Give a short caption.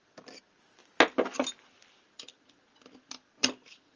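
Scattered metallic clicks, taps and scrapes of a hand tool working a retaining clip onto the steel clutch plate and drum of a Motobécane AV89 moped.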